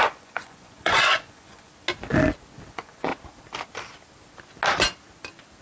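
Chinese cleaver blade scraped across a plastic cutting board in a handful of short strokes, clearing away chopped onion. The loudest stroke, sharper than the others, comes about four and a half seconds in.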